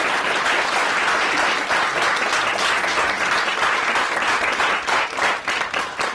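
Audience applauding, a dense patter of many hands clapping that dies down at the very end.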